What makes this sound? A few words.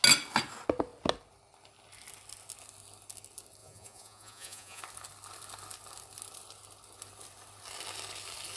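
frying oil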